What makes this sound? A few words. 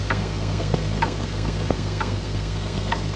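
clock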